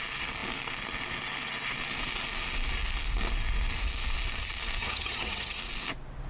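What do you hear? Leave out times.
Stick-welding arc with a 6010 electrode, crackling steadily as a bead is run.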